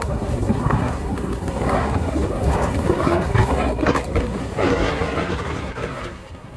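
Blizzard wind gusting hard against a phone's microphone: a loud rushing and buffeting noise that swells and eases in surges, easing briefly about a second before the end.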